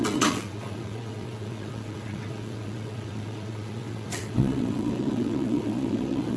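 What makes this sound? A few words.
hammer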